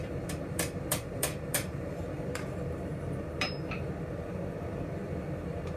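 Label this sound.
hammer on anvil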